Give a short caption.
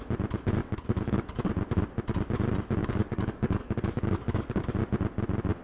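Fireworks going off in a dense, rapid run of bangs and crackles.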